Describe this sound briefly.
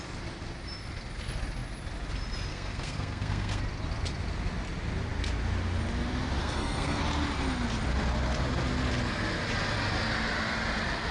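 Busy road traffic: a steady rumble of car and van engines and tyre noise, with vehicles passing close by.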